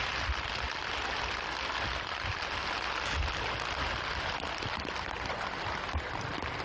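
Steady hiss of rain and flowing floodwater, with low rumbling thumps underneath and a few sharp clicks or taps in the second half.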